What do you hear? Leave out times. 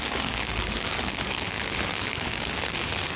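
Steady rain falling on wet paving, an even hiss, with a low rumble underneath.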